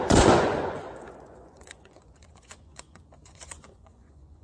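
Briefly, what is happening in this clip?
Beretta 1301 Comp Pro 12-gauge semi-automatic shotgun firing eight shots.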